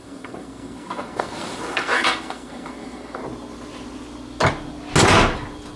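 A few knocks and a short clatter, the loudest about four and a half seconds in, over a steady low hum in a small room.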